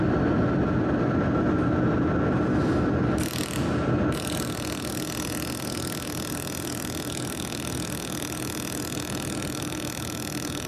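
Handheld laser welder: a steady machine hum at first. About three and a half seconds in, a steady bright hiss starts as the welding head fires along a fillet joint between two metal sheets, and it keeps on.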